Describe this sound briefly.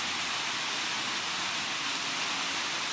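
Large aluminium pot of mung bean dessert at a rolling boil over a wood fire, giving a steady, even bubbling hiss.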